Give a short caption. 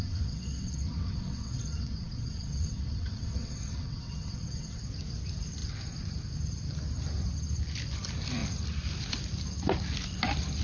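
A cleaver chopping cucumber on a wooden cutting board.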